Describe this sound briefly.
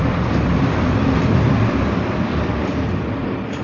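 A folding bicycle being handled over a steady background hum.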